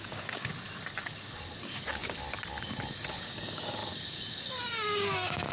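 Crickets and other night insects trilling steadily, with a few sharp knocks from footsteps on wooden stairs. Near the end an animal begins calling in a run of falling notes.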